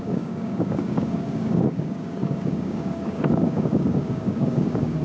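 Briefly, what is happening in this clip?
Passenger ferry's engines running with a steady drone, with wind gusting irregularly across the phone's microphone and the rush of water.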